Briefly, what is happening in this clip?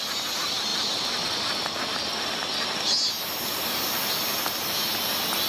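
Summer insects in the waterside vegetation chirring in chorus.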